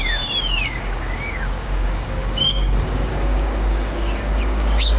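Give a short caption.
Birds chirping and calling.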